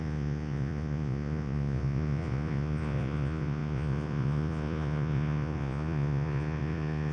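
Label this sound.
diesel locomotive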